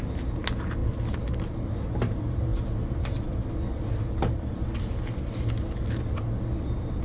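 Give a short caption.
2019 Panini Chronicles Baseball trading cards being flipped through by hand: frequent, irregular crisp clicks and snaps of card against card, over a steady low hum.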